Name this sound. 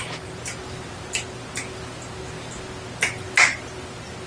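cat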